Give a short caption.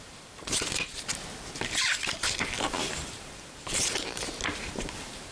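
Pages of a small paper booklet being turned by hand.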